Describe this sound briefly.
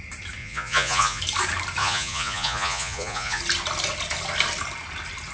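Water sloshing and splashing in a metal washbasin while a baby monkey is bathed, water scooped and poured over it from a plastic dipper.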